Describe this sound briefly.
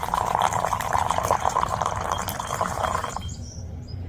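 Coffee being poured into a cup in a steady stream.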